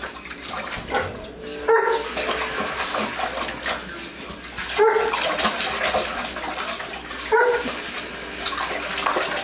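Labrador puppy splashing and dabbling in a pot of water, with three short barks into it about two, five and seven and a half seconds in.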